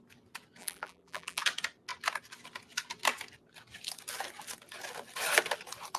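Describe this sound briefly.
Handling noise.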